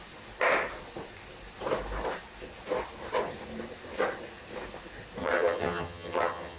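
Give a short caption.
Knife cutting roasted green peppers on a plastic cutting board.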